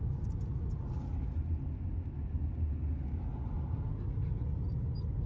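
Steady low rumble of a car's tyres and engine heard inside the cabin while cruising at highway speed.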